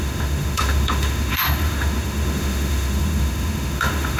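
A few short metallic clicks, the loudest about one and a half seconds in, from a torque wrench and socket on the cylinder head bolts of a Ford 172 diesel engine during first-stage torquing to 35 ft-lb, over a low steady hum.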